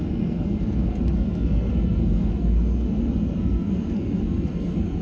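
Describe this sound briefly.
Cabin noise of a Boeing 737-800 heard from a window seat: the CFM56 engines and airframe give a steady low rumble as the aircraft rolls along the ground.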